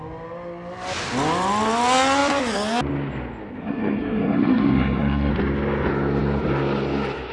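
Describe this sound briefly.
Streetbike engine revving hard through a burnout, the rear tyre spinning and squealing on the asphalt.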